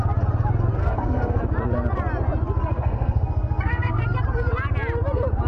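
Motorcycle engine running at low speed, a steady low pulsing rumble, with several people's voices talking over it.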